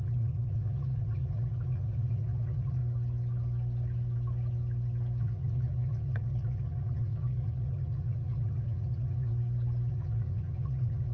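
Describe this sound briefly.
Steady low hum of a 55-gallon aquarium's filter running, with a light wash of moving water and a few faint ticks.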